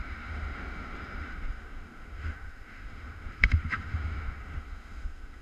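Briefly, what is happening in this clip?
Wind rushing over an action camera's microphone during a fast downhill run on snow, with the steady scrape of edges on packed snow.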